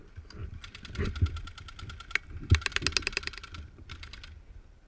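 Airsoft guns firing on full auto: three rapid bursts of sharp clicks, about a dozen shots a second, the middle one loudest and the last one short.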